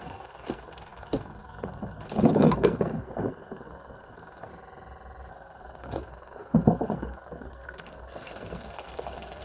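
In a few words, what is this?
toy sink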